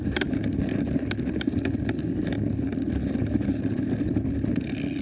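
Wind buffeting an action camera's microphone over the rumble of a mountain bike rolling fast along a dirt trail, with scattered sharp clicks and rattles. A higher, steady hum joins near the end.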